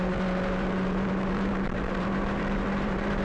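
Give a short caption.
A race car's engine heard from inside the cabin, held at high revs on a hillclimb run.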